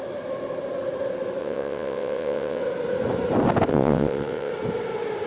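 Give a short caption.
Electric Ma On Shan Line metro train running alongside the platform, its motor whine falling slowly in pitch.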